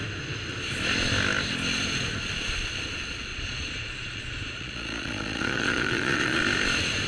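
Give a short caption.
Dirt bike engine heard from on board, revving up and backing off in repeated surges as the bike is ridden round a motocross track.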